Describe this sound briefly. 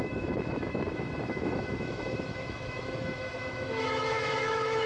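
Diesel freight locomotive of the Escanaba and Lake Superior Railroad approaching with a low rumble.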